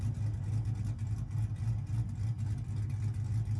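A 5.7 HEMI V8 pickup idling, heard at the tailpipe. The deep exhaust note swells and dips in a steady, lumpy pulse.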